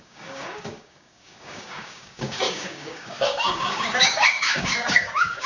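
A few soft thumps and rustles as a man works his way onto an exercise ball, then several people burst out laughing about two and a half seconds in and keep laughing hard as he tumbles over it.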